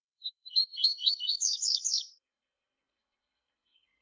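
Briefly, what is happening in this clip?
Double-collared seedeater (coleiro) singing.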